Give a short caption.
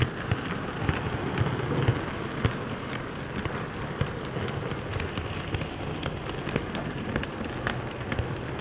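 Model freight train running on its track, picked up by a camera riding on one of its wagons: a steady rolling rattle of wheels on rails with many small irregular clicks.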